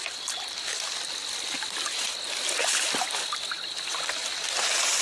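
Creek water splashing and sloshing, with rustling of wet leaves, as a dead deer is handled and pulled through a shallow creek: scattered small splashes at first, then a louder, more continuous sloshing and rustling near the end.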